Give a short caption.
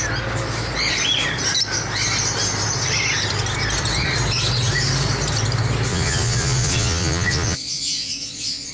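Caged lovebirds chirping and squawking in high, rapid twitters.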